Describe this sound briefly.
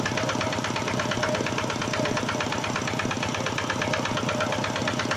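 Diesel engine of a generator set, started by hand crank, running steadily with a fast even beat.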